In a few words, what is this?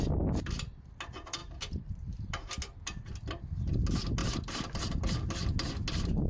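ratchet wrench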